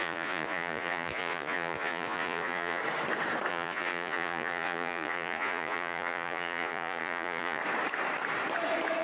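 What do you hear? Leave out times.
Steady applause: many people clapping at once for the whole stretch.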